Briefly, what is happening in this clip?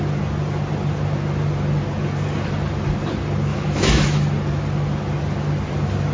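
Steady low hum of a window air conditioner running.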